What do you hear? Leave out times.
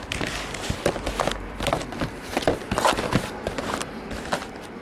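Sealed, shrink-wrapped trading-card boxes being pulled out of a cardboard shipping case and set down on a table. Plastic crinkling and scraping comes first.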